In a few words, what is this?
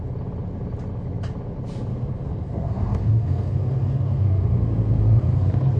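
bus engine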